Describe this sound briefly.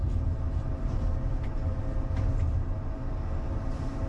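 Sawmill head rig and Cleerman log carriage running, a steady low rumble with machinery hum.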